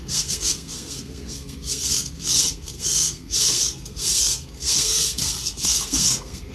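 Hobby servos in the legs of a Spot Micro quadruped robot whirring in short, repeated bursts, about two a second, as they keep adjusting its stance to hold the body level on the tilting board beneath it: the robot self-stabilising from its MPU6050 IMU, still a little jittery.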